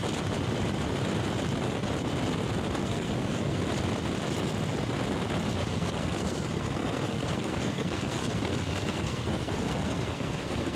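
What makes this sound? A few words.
motorcycle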